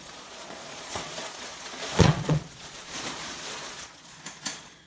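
Plastic bubble-wrap packaging being handled and pulled open by hand: a continuous crinkling rustle, with one louder bump about two seconds in.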